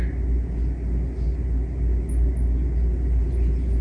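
Steady low background rumble with no other distinct event: a pause between spoken phrases.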